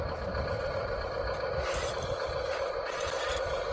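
Small electric gear motors of a radio-controlled construction model running with a steady whine, over an uneven low rattle from its drivetrain.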